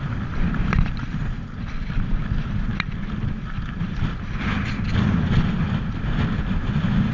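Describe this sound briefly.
Mountain bike rolling along a rocky singletrack: tyres running over stones and dirt, with many irregular sharp knocks and rattles as the bike hits rocks.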